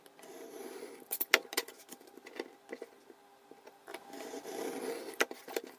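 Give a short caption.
Craft knife drawn along a steel ruler in short strokes, cutting strips of kraft foam board on a cutting mat, with scattered clicks and taps as the ruler and cut pieces are handled and set down.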